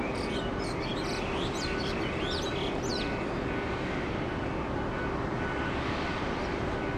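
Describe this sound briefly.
A large engine running steadily: a loud, even rumble with a held hum that does not rise or fall.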